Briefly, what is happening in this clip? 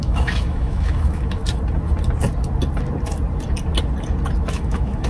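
A person chewing food close to the microphone, with many small wet mouth clicks and smacks throughout, over a steady low hum.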